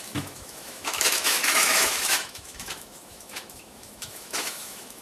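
Wood fire crackling and popping inside a small Bushbox LF camp stove, with scattered sharp snaps. About half a second in, a louder hissing rush swells for about a second and a half, then fades back to the crackle.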